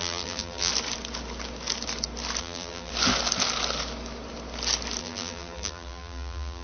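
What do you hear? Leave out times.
Clear plastic disposable glove crinkling as a gloved hand grabs and piles seasoned soybean sprouts into a dish, in irregular handfuls.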